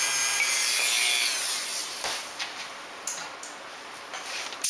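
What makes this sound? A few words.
rotary tool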